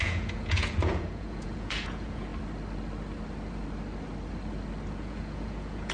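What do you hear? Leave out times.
A metal spoon and a glass mug clinking and knocking on a wooden chopping board. Scattered single clicks.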